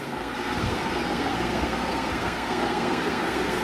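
Steady rushing background noise that grows slightly louder over the few seconds, with no distinct events in it.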